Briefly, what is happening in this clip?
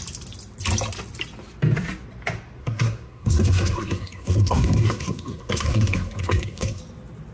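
Water running from a kitchen tap and splashing.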